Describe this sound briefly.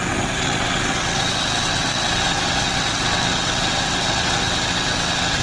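Portable petrol generator running steadily with an even engine hum.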